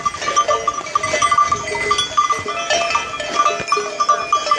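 Bells on grazing livestock clinking and ringing irregularly, several bell tones overlapping.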